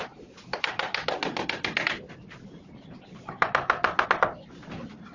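A small hammer rapidly tapping on brick and masonry, in two quick runs of light blows at about eight a second.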